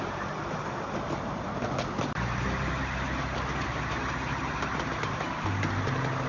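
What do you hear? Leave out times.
Ride-on miniature railway train running along the track: a steady rumble and clatter of the carriage wheels on the rails.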